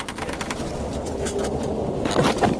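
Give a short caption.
Road and tyre noise of a patrol car slowing onto a highway shoulder, with a scatter of small clicks and crackles throughout.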